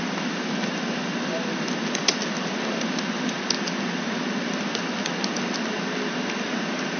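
Computer keyboard being typed on: a run of irregular clicking keystrokes starting about one and a half seconds in, over a faint steady hiss.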